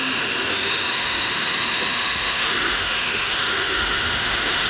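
Cordless drill running steadily with a high whine as its bit bores through a car's taped trunk lid; a deeper rumble joins about four seconds in.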